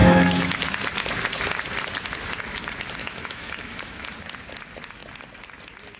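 A school wind band's final held chord cuts off just under half a second in, and the audience breaks into applause that fades steadily away.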